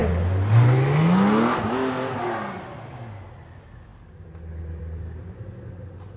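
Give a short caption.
Koenigsegg Agera RS's twin-turbo V8 running at low speed.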